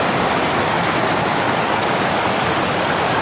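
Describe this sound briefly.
Mountain creek rushing and splashing over boulders in small cascades.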